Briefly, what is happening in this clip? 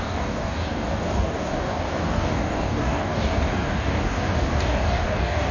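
Four Pratt & Whitney F117 turbofan engines of a Boeing C-17A Globemaster III on final approach, a steady low rumble with a hum that grows slowly louder as the aircraft closes in.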